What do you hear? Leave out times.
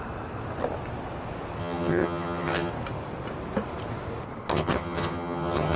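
Motorcycle ridden slowly, its engine a faint steady low hum.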